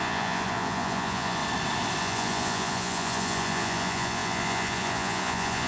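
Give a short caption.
New Holland combine harvester at work cutting oilseed rape: a steady drone of its diesel engine and threshing machinery.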